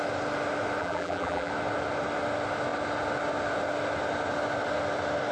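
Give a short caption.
Steady mechanical drone of a machine running continuously: an even rushing noise with a constant hum underneath, unchanging throughout.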